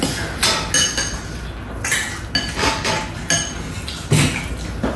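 Metal spoons clinking and scraping against porridge bowls while eating: a scatter of light, irregular clinks, the loudest about four seconds in.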